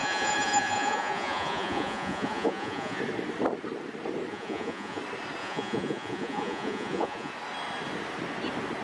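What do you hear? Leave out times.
KiHa 189 series diesel multiple unit arriving and slowing to a stop.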